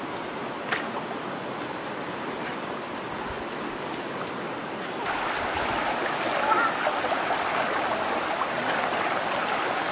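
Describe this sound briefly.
Steady high-pitched chorus of insects, with a few faint clicks.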